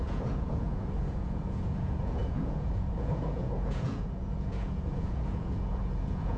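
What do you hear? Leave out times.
Express train running at speed, heard from inside a coach: a steady rumble with occasional sharp clicks of the wheels over rail joints.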